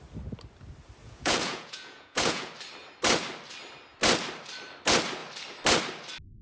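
Six rifle shots about a second apart from a 7-inch-barrelled 5.56 AR-15 short-barrelled rifle with a muzzle brake, each a sharp loud crack with a brief ring-off.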